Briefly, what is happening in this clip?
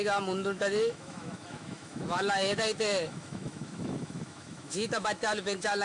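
A man's voice speaking in three phrases, with background noise between them.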